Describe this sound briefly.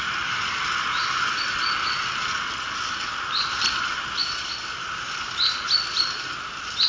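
Steady rushing noise of a bicycle rolling along a street.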